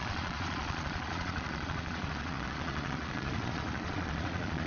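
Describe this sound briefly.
Quick G1000 two-wheel hand tractor's single-cylinder diesel engine running steadily under load as it drags an implement through flooded paddy mud, with an even, rapid chugging.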